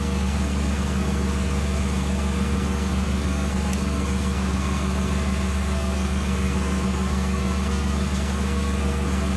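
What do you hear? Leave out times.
Engine powering a Foley Belsaw M-14 circle sawmill running steadily at constant speed, the saw spinning without cutting.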